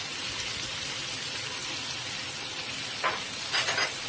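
Shrimp sizzling in butter and garlic in a hot pan, a steady frying hiss, with two short clicks near the end.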